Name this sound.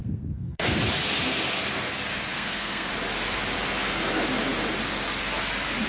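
pressure washer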